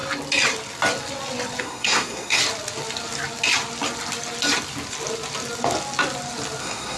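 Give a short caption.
Metal spatula stirring and scraping a spice paste frying in oil in a wok, with many sharp clicks of the spatula against the pan over a soft sizzle.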